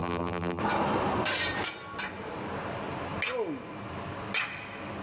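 Metal teppanyaki spatulas clinking against each other and the steel griddle during a chef's spatula-juggling routine: a quick cluster of ringing clinks about one and a half seconds in, then two single sharp clinks about a second apart. A sizzling hiss from the griddle dies down about two seconds in.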